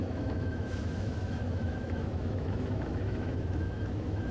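Bakery dough-dividing machine running, a loud, steady mechanical rumble with a deep hum as it cuts and drops portions of dough. A faint high tone comes and goes over it.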